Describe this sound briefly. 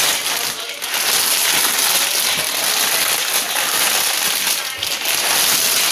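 Plastic crinkling and rustling as a backpack in clear plastic wrap is pulled out of a polythene courier mailer.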